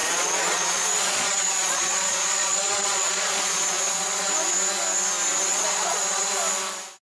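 Quadcopter drone taking off and hovering close by, its propellers and motors making a steady high-pitched whine. It cuts off suddenly about six and a half seconds in.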